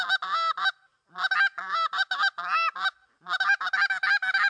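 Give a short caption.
Reed Canada goose call blown by mouth in a short calling routine.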